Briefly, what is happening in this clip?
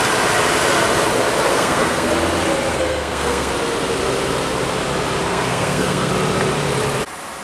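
Heavy road traffic passing close by.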